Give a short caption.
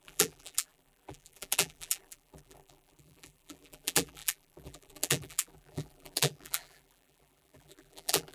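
Rustling and crackling of a stiff sheet of peeled birch bark being handled.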